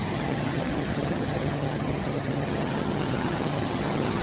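Ocean surf breaking and washing up the sand, a steady rushing noise, with wind buffeting the microphone.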